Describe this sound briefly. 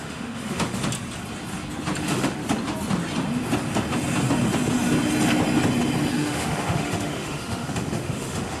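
London Underground 1995 Stock Northern line train running in over pointwork: wheels clicking over rail joints and crossings, with a high wheel squeal and a low motor hum.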